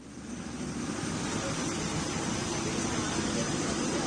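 Steady airliner cabin noise, an even hum and rush from the plane's air and engines, fading in over about the first second.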